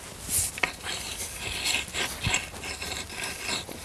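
Long-handled hoe blade scraping through dry, crusted soil in quick, repeated strokes, cutting small weeds just under the surface.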